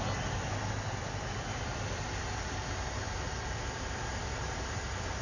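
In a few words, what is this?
truck engine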